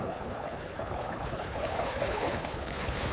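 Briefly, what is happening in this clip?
River water running and lapping around a kayak in a fairly swift current.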